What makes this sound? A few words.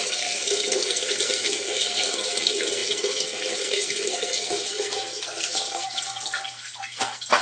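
water tap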